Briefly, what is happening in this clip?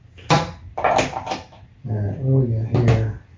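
Casino chips clacking together as they are picked from the rail and stacked, with about a dozen sharp clicks scattered through.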